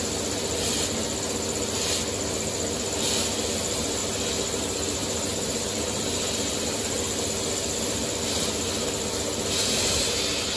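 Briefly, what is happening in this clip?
Sandblaster gun blasting abrasive inside a blast cabinet, stripping paint and rust off a steel belt cover: a steady hiss of air and grit.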